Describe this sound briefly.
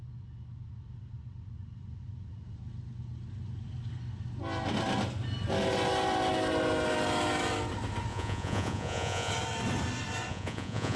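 Approaching freight train's locomotive horn sounds two blasts.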